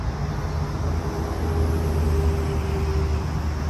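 A passing motor vehicle's engine: a low, steady rumble with a faint hum above it, swelling about halfway through.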